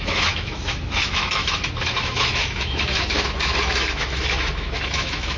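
Rapid, irregular metallic clicking and clattering from hand tools and engine parts being worked on an engine block, over a steady low hum.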